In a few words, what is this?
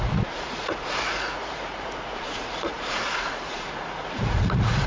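knife chopping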